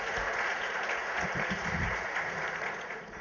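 Audience applauding steadily, dying away near the end.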